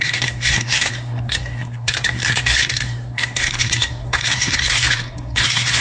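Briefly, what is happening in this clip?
Plastic gearbox parts of a three-motor singing fish being handled and turned: small plastic clicks and several stretches of scraping, plastic rubbing on plastic, over a steady low hum.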